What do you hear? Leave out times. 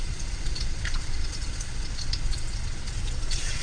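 Marinated chicken pieces sizzling in hot oil in a nonstick frying pan as more pieces are dropped in with metal tongs.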